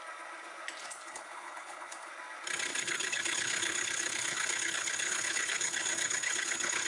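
Sieg SX2P mini mill running. About two and a half seconds in, the cutter starts milling the cast soleplate as the table is fed by hand, giving a loud, steady cutting noise with a high whine.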